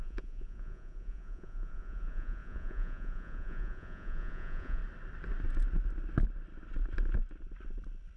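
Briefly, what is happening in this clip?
Mountain bike descending dirt singletrack: wind buffeting the camera's microphone in surging gusts, over tyre noise on the dirt and scattered knocks and rattles from the bike over bumps.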